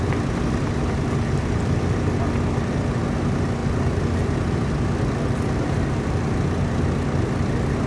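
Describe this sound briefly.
Diesel coach engine idling steadily, an even low drone that holds the same pitch throughout.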